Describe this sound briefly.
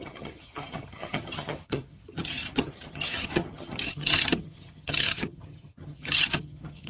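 Socket ratchet clicking in short strokes as the bolts on a Nissan S15's six-speed shifter base are undone, with knocks and rattles of plastic console trim being handled.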